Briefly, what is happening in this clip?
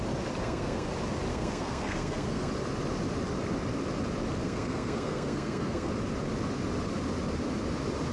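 Rushing water of a fast mountain stream: a steady hiss of flowing water.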